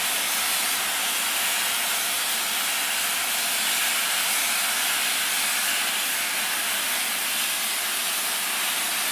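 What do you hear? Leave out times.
LMS Royal Scot class steam locomotive No. 46100 standing with steam escaping from its open cylinder drain cocks and from the top of the boiler: a loud, steady hiss with no exhaust beats.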